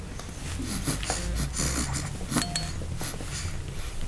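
A baby's soft breathing amid faint rustling of clothes and bedding, with a few light clicks close to the microphone.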